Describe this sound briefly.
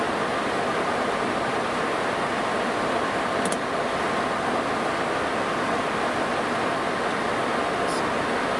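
Steady rushing noise inside an MD-80 airliner's cockpit in flight.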